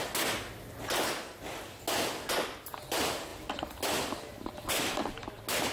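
Revolver shots fired in quick succession during a timed course of fire. There are about a dozen of them, irregularly spaced half a second to a second apart, each a sharp crack with a short echo.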